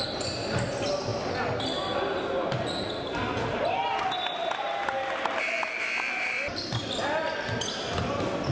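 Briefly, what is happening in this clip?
Basketball game sounds in an echoing gym: a ball bouncing on the hardwood floor, sneakers squeaking, and many indistinct voices of players and spectators calling out.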